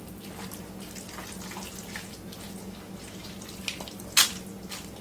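Spatula stirring drained mixed vegetables into a thick filling of cream cheese and cream of chicken soup in a bowl: soft wet squelching with light scrapes, and one sharper click near the end.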